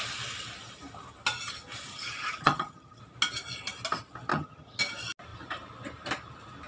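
Stir-fried vegetables being tipped out of a hot metal wok into a bowl. A hiss rises from the pan at the start and fades over about a second, followed by scrapes and knocks of utensil and pan against the bowl, and a few lighter clicks near the end.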